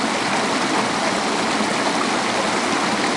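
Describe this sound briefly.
Creek water rushing steadily over a small falls and riffle.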